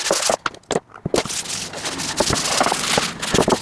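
A paper towel soaked in vegetable oil rubbing over a wooden cutting board, with the paper crinkling and light knocks as the board is shifted and tilted on the stone countertop: irregular short clicks and soft rustles.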